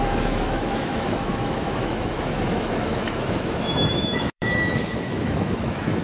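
A train running, with brief thin squeals from its wheels, over the noise of a busy station. The sound cuts out for an instant about four and a half seconds in.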